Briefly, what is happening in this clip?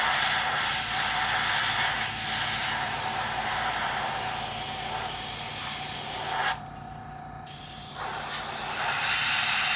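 Airbrush spraying paint.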